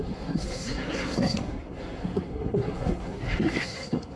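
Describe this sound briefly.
Irregular light clicks and knocks from a fishing rod and spinning reel being handled on a plastic kayak while a line tangled with the bait is cleared.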